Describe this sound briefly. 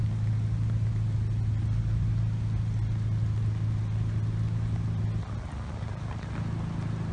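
Rain and road noise heard faintly from inside a car.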